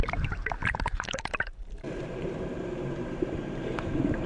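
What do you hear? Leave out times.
Underwater water noise on a scuba dive.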